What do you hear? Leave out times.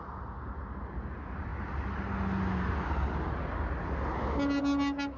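Road traffic passing close by, cars and a light truck going past with tyre and engine noise.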